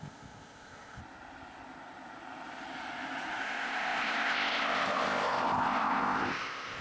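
A car (an SUV) driving past close by, its tyre and engine noise rising as it approaches, loudest about five and a half seconds in, then falling away quickly.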